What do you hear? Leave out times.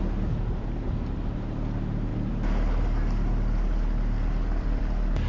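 Small outboard motor running steadily, pushing a skiff along with water rushing past the hull.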